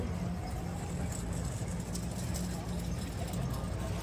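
Street crowd chatter over a steady low rumble, with no clear words.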